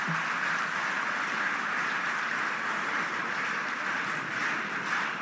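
Large crowd applauding steadily and densely, greeting a speaker just invited to the podium; near the end it begins to thin into separate claps.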